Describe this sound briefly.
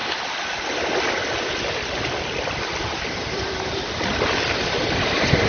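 Small waves washing onto a sandy beach.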